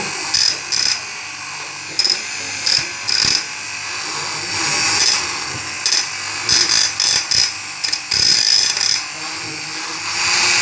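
Vintage Tony'C Super Rotonda handheld frappé mixer whirring steadily as its whisk spins in a glass of frothed coffee, with frequent sharp clicks and rattles, louder than the whirring, as the spinning shaft knocks against the glass.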